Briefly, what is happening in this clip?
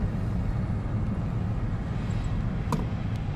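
Car driving, heard from inside the cabin.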